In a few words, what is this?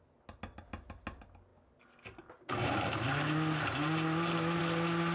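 blender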